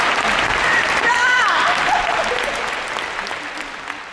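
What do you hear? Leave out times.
Live audience applauding and cheering, with a few shouted voices among the clapping.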